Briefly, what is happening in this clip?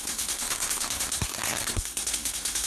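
Homemade high-voltage supply arcing: a fast, continuous crackle of small sparks.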